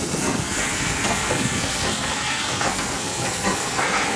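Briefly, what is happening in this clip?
BR Standard Class 4MT 2-6-0 steam locomotive No. 76079 rolling slowly past, with steam hissing and scattered clanks from the running gear and wheels on the track.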